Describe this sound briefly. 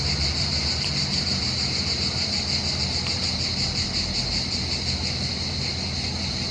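Steady, high-pitched chirring of insects, with a couple of faint small clicks from a plastic case being handled.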